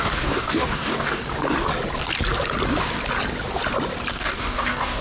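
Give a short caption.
Kayak paddling: the paddle blades dip and splash over and over, with water dripping and swishing. A steady low rumble of wind plays on the camera microphone.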